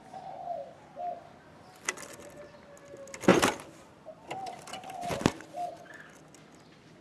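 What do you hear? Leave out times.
Caged spotted dove cooing in three low phrases, the stammering 'cà lăm' coo its keeper describes.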